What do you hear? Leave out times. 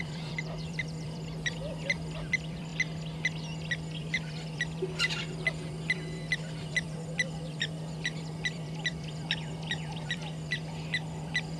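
Wild animal calls at a waterhole.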